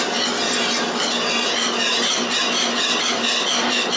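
Wire whisk scraping quickly round a metal skillet, stirring a thin milk sauce base for a cheese sauce, in rapid repeated strokes.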